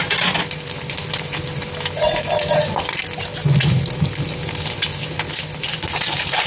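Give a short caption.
Hot oil sizzling in a kadai as turmeric-coated boiled eggs fry, with scattered clicks of a spatula against the pan.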